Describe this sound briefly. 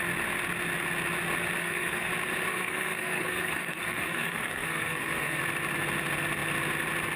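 Quadcopter's electric motors and propellers humming steadily in flight.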